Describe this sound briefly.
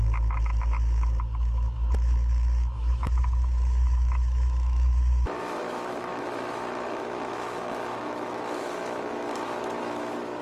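Fishing kayak under way.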